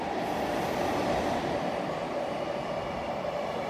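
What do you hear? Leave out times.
A freight train hauled by a JR Freight ED76 electric locomotive passing at speed: a loud, steady rolling rumble of wheels on rail as the long string of container wagons goes by, with a few brief high-pitched wheel squeals.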